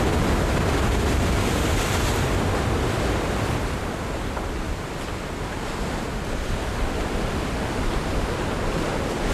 和平里, Chenggong Township - sound of the waves
In the wind Dibian, Sound of the waves, Very hot weather, Wind and waves are very strong
Zoom H6 MS+ Rode NT4